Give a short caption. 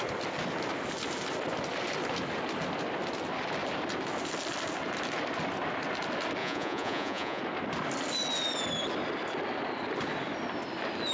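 A continuous barrage of fireworks going off across a town, with dense crackling and many overlapping bangs. Whistling fireworks shriek and fall in pitch several times.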